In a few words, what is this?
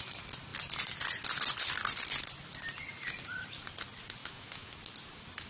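packet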